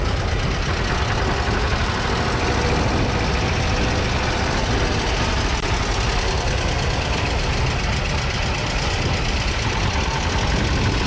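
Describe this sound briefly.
1942 British Anzani Iron Horse walking tractor's 600 cc single-cylinder petrol engine running steadily while pulling a plough through the soil.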